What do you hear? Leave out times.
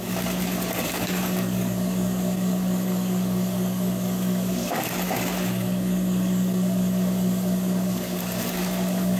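Industrial straight-stitch sewing machine running and stitching through denim, with a steady motor hum and a few light clicks.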